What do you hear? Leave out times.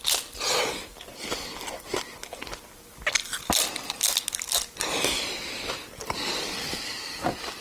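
Close-miked chewing of crispy hard-shell beef tacos: soft wet chewing broken by sharp, scattered crunches of the fried corn shells.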